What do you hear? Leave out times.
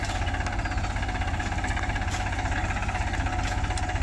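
Farm tractor's diesel engine running steadily as it pulls a seed drill sowing cotton.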